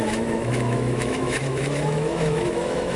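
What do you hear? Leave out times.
Renault Twingo rally car's engine pulling hard on a gravel road, heard from inside the cabin: the revs climb and drop back again and again as it goes through the gears. Gravel clatters and pings against the car throughout.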